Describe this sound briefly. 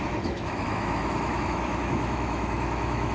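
Mack LEU garbage truck's engine running steadily at a raised speed with a held whine.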